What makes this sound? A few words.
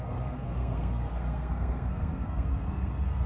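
semi truck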